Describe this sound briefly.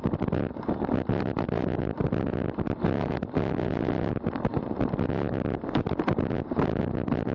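Wind rushing over the microphone and tyre and road noise from a bicycle rolling at about 35 km/h on coarse asphalt, broken by frequent short knocks and rattles from bumps in the road.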